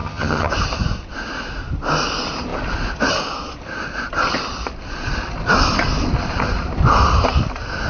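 A person breathing hard in quick, even breaths close to the microphone, a little under two breaths a second.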